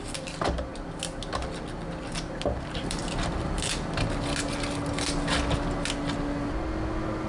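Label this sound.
water tap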